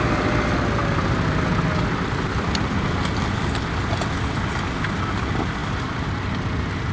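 Tractor engine running steadily under load while pulling a plough through the soil. A few short, high chirps come through about halfway.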